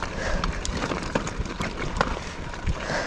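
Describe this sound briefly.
Mountain bike climbing a steep, rocky trail: the tyres and bike rattle over rocks with scattered sharp clicks and knocks.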